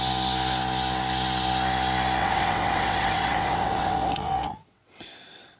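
Airbrush compressor motor running steadily with the hiss of air and paint spraying from a Master Airbrush G22. About four and a half seconds in, the hum and hiss stop abruptly, the motor's pitch dropping as it winds down.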